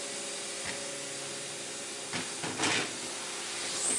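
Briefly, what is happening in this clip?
CNC turret lathe running automatic machining cycles on metal parts with coolant spraying.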